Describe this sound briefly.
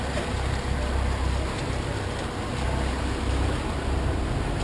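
Speedboat engine running steadily, a low rumble under an even hiss of wind and water rushing past the hull.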